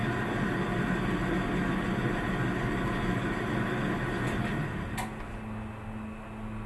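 Commercial bakery dough mixer running with a steady mechanical rumble and hum. About five seconds in there is a click and the running sound drops to a quieter steady hum.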